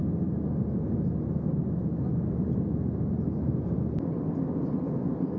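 Steady cabin noise of an Airbus A320 in flight, heard from inside the cabin: a low, even rumble of engines and rushing air. A single faint click comes about four seconds in.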